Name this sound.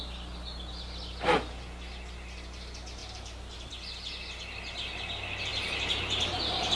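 chirping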